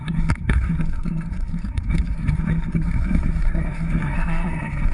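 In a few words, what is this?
wind noise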